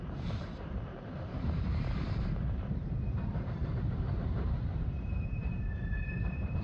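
Freight train of covered hopper cars rolling over a steel girder bridge: a steady low rumble of wheels on the rails and bridge deck. Thin high-pitched wheel squeal comes in from about four and a half seconds in.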